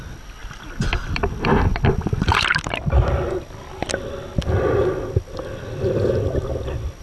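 Seawater sloshing and splashing against a waterproof action-camera housing at the surface, with a loud splash about two and a half seconds in, then muffled underwater gurgling with scattered sharp clicks.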